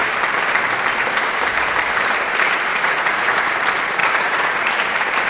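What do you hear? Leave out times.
Audience applauding steadily.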